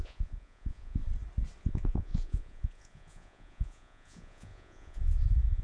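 Handling noise on a handheld camera's microphone: irregular low thumps and rubbing, with a louder low rumble near the end.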